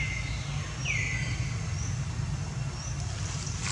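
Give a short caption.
A bird calling again and again, each call a quick note sliding down in pitch, mostly in pairs, over a steady low rumble.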